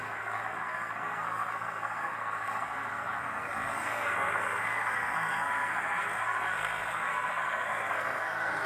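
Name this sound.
tractor engine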